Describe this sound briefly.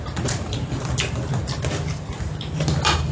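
Eating at a table.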